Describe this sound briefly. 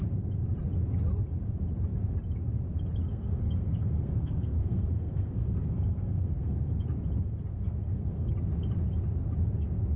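Cabin noise inside an Airbus A380 as it lands and slows on the runway.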